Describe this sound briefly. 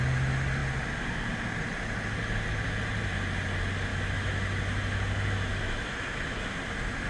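BMW F10 M5's twin-turbo V8 heard from inside the cabin while driving, a steady low engine drone over tyre and road noise.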